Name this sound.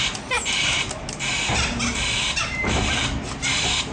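cockatoo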